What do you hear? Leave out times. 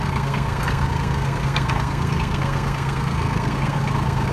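Bobcat E20 mini excavator's diesel engine idling steadily.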